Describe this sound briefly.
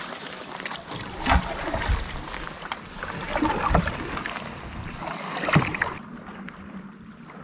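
Creek water lapping and trickling against the thin ice at the bank's edge close to the microphone.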